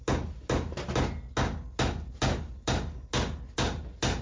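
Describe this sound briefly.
Stiff cake batter of cornmeal and wheat flour being stirred hard by hand.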